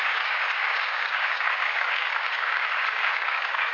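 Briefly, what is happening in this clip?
Audience applauding steadily: the dense patter of many hands clapping.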